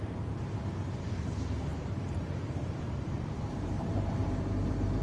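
Steady low drone of a lorry's diesel engine and tyre noise heard from inside the cab while driving along the motorway, growing a little louder near the end.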